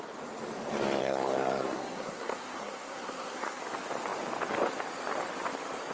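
City traffic heard from a moving car: steady road and wind noise. About half a second in, a passing vehicle's engine rises loud for about a second, with a strong pitched tone. A few scattered clicks and knocks follow.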